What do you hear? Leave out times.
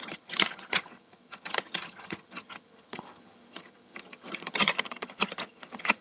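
Plastic parts of a Matchbox Auto Center pop-up playset and a toy car being handled: irregular clicks, knocks, rattles and scraping.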